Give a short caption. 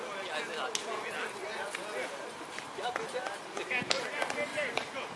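Several distant voices of players calling and chatting across an open cricket field.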